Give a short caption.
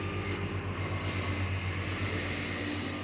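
Industrial single-needle lockstitch sewing machines (JIN L1C) stitching, a fast even rhythm that swells and eases as the fabric is sewn in runs.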